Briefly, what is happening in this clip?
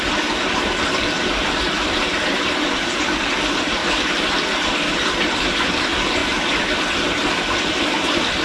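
Steady rushing background noise, water-like in character.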